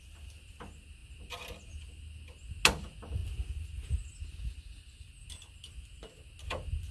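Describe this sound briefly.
Scattered clicks and light knocks of hands working wire and metal at a chain-link fence post.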